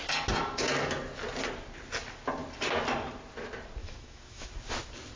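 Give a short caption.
Irregular clanks, knocks and short scrapes of thin rolled sheet steel and locking clamps being handled, as the tube is lined up and clamped.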